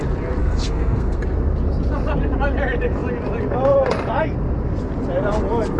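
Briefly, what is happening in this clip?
A boat's engine running steadily, a continuous low hum, with indistinct voices in the background.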